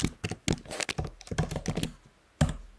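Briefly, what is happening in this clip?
Computer keyboard being typed on: about a dozen separate key clicks at an uneven pace.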